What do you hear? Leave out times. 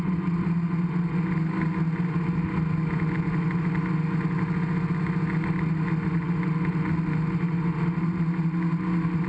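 Gaui 500X quadcopter's electric motors and propellers running steadily in flight, heard from the camera on board: a constant hum and whine with no break.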